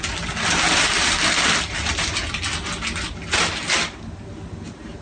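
Plastic bag of mango chunks crinkling and rustling as a hand digs pieces out to fill a NutriBullet cup, with two short sharp knocks about three and a half seconds in.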